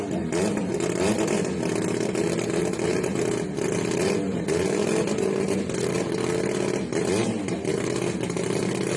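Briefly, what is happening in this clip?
Mazda rotary engine of a drag car running while parked, with a few short revs spread through and frequent sharp crackles.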